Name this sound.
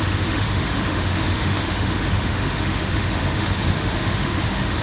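outdoor ambience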